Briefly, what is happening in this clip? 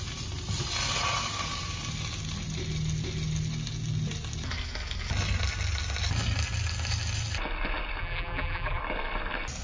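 Food sizzling as it fries in a hot pan and is stirred, the sizzle changing abruptly several times.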